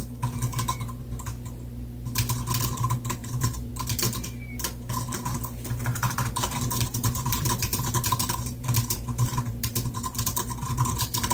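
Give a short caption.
Typing on a computer keyboard: fast runs of key clicks with short pauses now and then.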